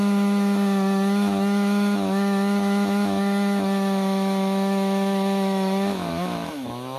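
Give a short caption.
Echo CS-620P two-stroke chainsaw running at full throttle cutting wood.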